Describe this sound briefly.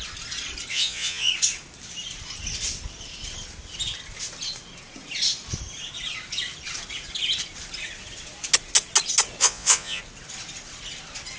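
A flock of pigeons flapping and calling as they fly in and settle.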